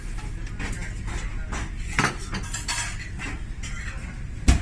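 Clatter of crockery and cutlery in a busy buffet restaurant: scattered clinks of plates and utensils over a steady low rumble, with a couple of sharper knocks near the end.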